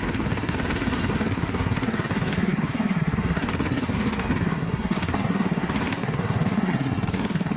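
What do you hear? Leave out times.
Sears Suburban 12 garden tractor's Tecumseh engine running steadily under load while the tractor pushes snow with its front blade.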